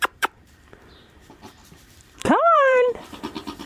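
A goat kid bleating once, a single high call about two and a half seconds in that rises and then falls in pitch. A few sharp clicks come in the first half second.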